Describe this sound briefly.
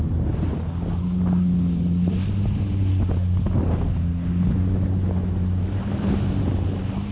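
Jet ski engine running at low speed, its pitch stepping up and down several times as the throttle is worked, with water rushing past the hull and wind buffeting the microphone.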